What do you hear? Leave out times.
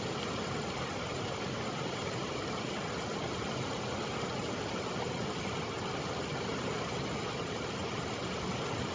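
Steady, unbroken rush of water pouring out of a dam's spillway gates and churning through the rapids and rocks below it.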